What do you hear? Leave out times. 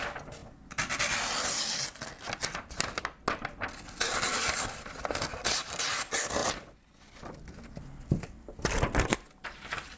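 Ganzo 729 folding pocket knife slicing through a sheet of paper.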